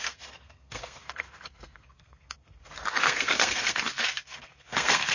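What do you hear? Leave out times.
Paper bags being torn into pieces and crumpled by hand.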